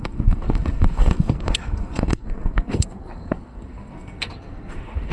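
Footsteps crunching through dry undergrowth: irregular snaps and crackles of twigs and brush, with a louder brushing burst near the end.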